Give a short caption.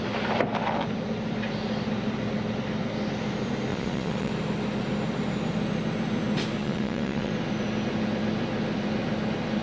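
Heavy-duty wrecker's diesel engine running steadily during a trailer lift.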